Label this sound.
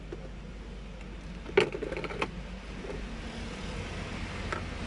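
metal tools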